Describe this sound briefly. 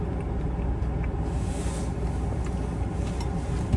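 Steady low hum inside a parked car, with scattered light clicks of a plastic fork and food container during eating.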